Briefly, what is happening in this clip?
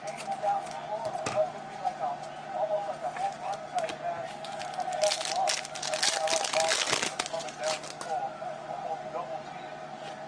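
Plastic card sleeves and rigid top loaders clicking and rustling as a stack of trading cards is handled.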